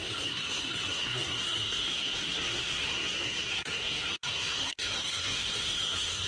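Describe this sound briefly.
Union Pacific freight train of refrigerated boxcars rolling past: a steady rumble of steel wheels on rail.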